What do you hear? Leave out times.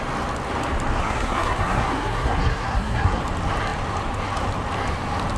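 Road bike riding on pavement, heard through a handlebar-mounted camera.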